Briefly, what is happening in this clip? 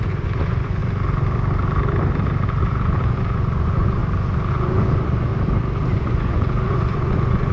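Steady motor-vehicle engine and road noise: a continuous low rumble with a faint steady hum.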